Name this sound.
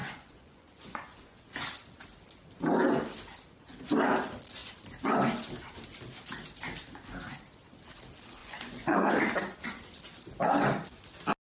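dog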